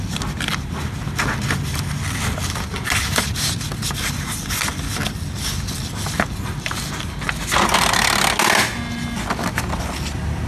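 HP Color LaserJet M277n laser printer running as a printed sheet feeds out of the output slot: a steady low hum with scattered clicks, two sharper clicks, and a brief loud rattle about eight seconds in.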